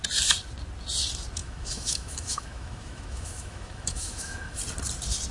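Origami paper rustling and swishing as fingers fold the sheet and run along the folds to crease them flat, in a string of short brushing strokes. A soft low thump comes near the end.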